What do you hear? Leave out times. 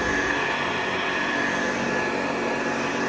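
1964 Hoover Convertible Model 33 upright vacuum cleaner running on carpet.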